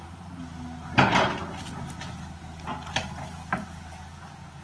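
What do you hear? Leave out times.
Cat 315C hydraulic excavator's diesel engine running steadily, with cracking and knocking as it works through brush and small trees.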